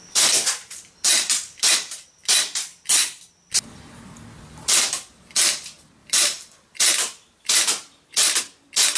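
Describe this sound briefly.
Storm Airsoft Arsenal Glock 17 Gen 4 gas blowback airsoft pistol firing on green gas: a string of sharp pops, each with the clack of the slide cycling. The shots come in uneven runs.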